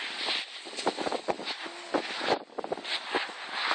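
Skis scraping and sliding over hard, tracked snow, with rough, uneven noise and many small scrapes, mixed with wind rushing over the phone's microphone as the skier moves downhill.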